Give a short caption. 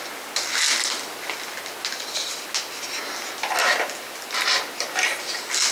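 Irregular light clicks and rustles of handling.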